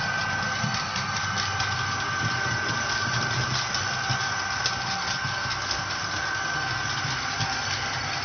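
Model electric locomotive running along layout track with coaches in tow: a steady motor whine and hum, with light clicking of the wheels over the rail joints.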